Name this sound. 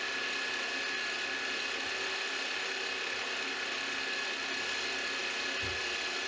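milling machine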